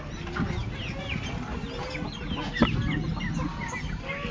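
Chickens clucking among many short, high chirping calls from other birds, over a busy background, with one sharp knock a little past halfway.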